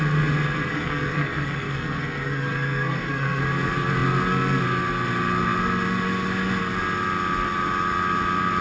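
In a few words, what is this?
snowmobile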